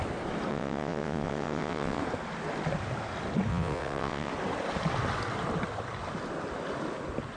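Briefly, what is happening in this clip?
Small waves washing up over a sandy shore in the shallows, with wind buffeting the microphone; a steady, unbroken rush.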